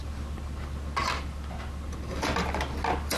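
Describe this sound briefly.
Plastic model-kit parts trees being handled.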